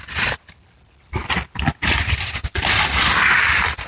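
Dry grass and brush rustling and crunching under footsteps: a few faint crackles at first, growing steadier and louder in the second half.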